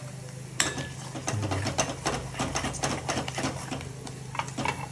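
A metal spoon stirring and scraping in a steel kadai of frying onion-tomato masala, making rapid, irregular clicks that start about half a second in and grow louder near the end. A low, steady hum runs underneath.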